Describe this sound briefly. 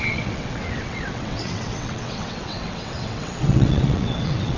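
Outdoor ambience.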